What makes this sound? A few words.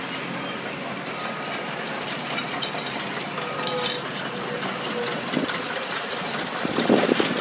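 heavy machinery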